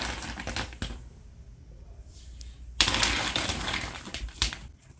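Plastic felt-tip markers clicking and clattering against each other as hands rummage through a pile of them. It goes quiet for a couple of seconds, then starts again more loudly about three seconds in.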